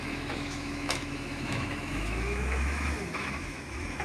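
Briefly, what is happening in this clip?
Side-loading garbage truck running.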